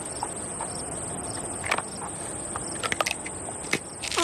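Steady high-pitched drone of insects over a faint outdoor hiss. A few faint clicks about three seconds in come as an eggshell cracks, and a short chirping call sounds near the end.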